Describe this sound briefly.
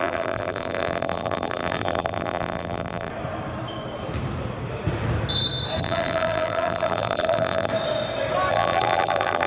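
Live basketball game in an echoing gym: a ball dribbling on the hardwood court, with players and spectators calling out throughout.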